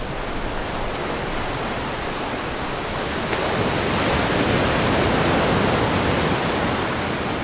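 Ocean surf breaking and washing over a rocky shore, one wave swelling up about three and a half seconds in and easing off near the end.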